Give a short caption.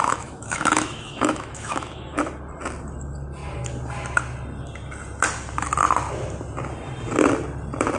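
Ice cube sticks bitten off with sharp cracks and crunched between the teeth in runs of chewing, with short pauses between bites.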